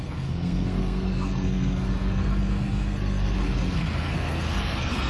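Low rumble of car and traffic noise heard from inside a car's cabin. A steady low drone starts about half a second in, holds one pitch, and stops a little past the middle.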